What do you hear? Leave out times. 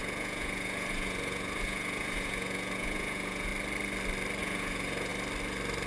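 Gas walk-behind lawn mower engine running steadily while cutting grass, its pitch dipping briefly a few times under load.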